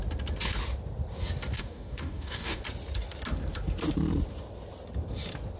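Soft crunching and crackling of snow as cats step and shuffle through a snow trench, in irregular small clicks, with a short low vocal sound about three and a half seconds in.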